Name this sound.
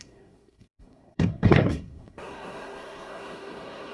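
thunk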